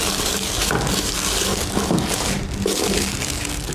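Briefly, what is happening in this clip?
Clear plastic wrapping bag crinkling and rustling continuously as it is worked off a coffee maker by hand, with a few light taps in among the rustle.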